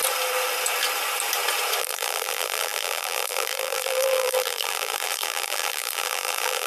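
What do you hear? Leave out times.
Hot oil sizzling and crackling steadily around slices of tempe frying in an aluminium wok.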